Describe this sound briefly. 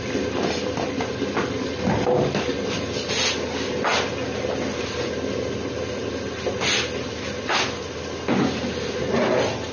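Scattered knocks and clatters of kitchen things being handled, about a dozen short ones.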